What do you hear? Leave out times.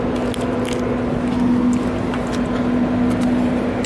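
Steady machinery hum of a car ferry under way: a constant low drone with a fainter higher tone above it, and scattered light clicks and knocks.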